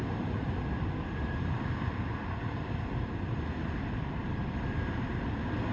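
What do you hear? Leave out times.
Airbus A320 twin jet engines running at takeoff power during the takeoff roll: loud, steady jet noise with a faint whine, fading slightly as the aircraft moves off down the runway.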